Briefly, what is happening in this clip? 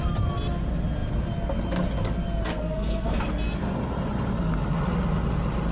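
Diesel engines of a loaded tipper truck and a JCB 3DX backhoe loader running steadily.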